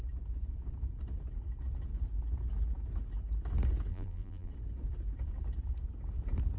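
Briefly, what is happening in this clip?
Inside the cabin of an off-road vehicle driving over a rocky dirt track: a steady low rumble of engine and tyres, with a handful of sharp knocks as it jolts over rocks.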